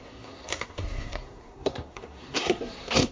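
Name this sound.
impact driver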